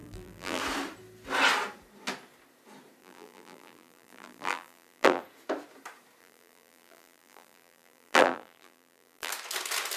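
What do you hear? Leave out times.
Plastic snack packets and a refill detergent pouch crinkling and rustling as they are packed by hand into a plastic storage basket.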